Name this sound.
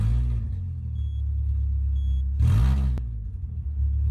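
car engine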